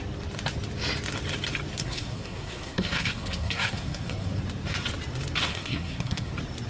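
Wood fire crackling and popping as it is stoked with a stick, with scattered small cracks and a sharper crack about two and a half seconds in.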